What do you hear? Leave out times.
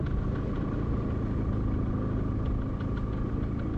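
Motorcycle engine running steadily at an even cruising pace, a constant drone with a thin steady whine above it.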